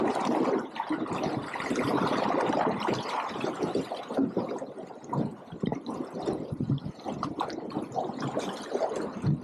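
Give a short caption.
Choppy sea water sloshing and slapping against the side of a drifting boat, in uneven, irregular splashes.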